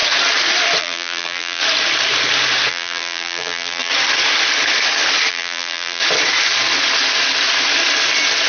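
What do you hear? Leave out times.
Beef and chorizo burger patties frying in olive oil in a pan, a steady sizzling hiss, with a few faint clicks as a spatula lifts and flips them.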